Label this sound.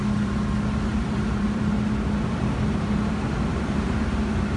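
boat engine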